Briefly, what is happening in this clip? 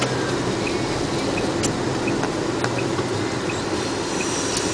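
Truck engine running and road noise heard from inside the moving cab.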